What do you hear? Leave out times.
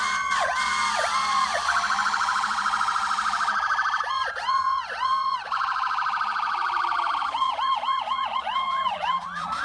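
Fire engines' sirens wailing and yelping over one another as the trucks roll past in a slow procession, the sweeps rising and falling out of step.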